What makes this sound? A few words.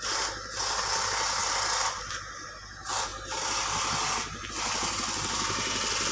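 air tool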